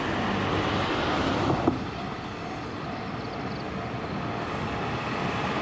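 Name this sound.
train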